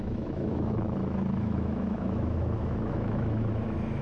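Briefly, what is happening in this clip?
Air ambulance helicopter flying low overhead and away, its rotor and turbine engines running steadily.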